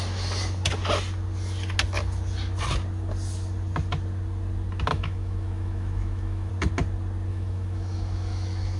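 Scattered sharp plastic clicks, one every second or so, from a BMW i3's iDrive controller being turned and pressed to step through the infotainment menu. A steady low hum runs underneath.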